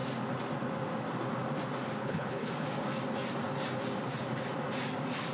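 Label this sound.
calligraphy brush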